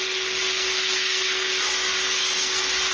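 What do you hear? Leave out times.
Sandblast cabinet gun blasting abrasive grit onto a steel brake backing plate: a loud, steady hiss of air and media, with a steady tone beneath it.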